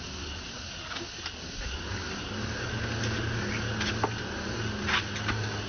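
An engine running steadily with a low hum, growing louder about two seconds in, with a few sharp knocks and scuffs over it.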